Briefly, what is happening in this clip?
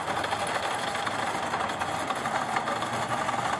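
2S19 Msta-S self-propelled howitzer driving over a dirt track.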